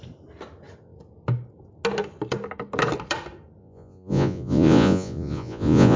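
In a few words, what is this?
scraping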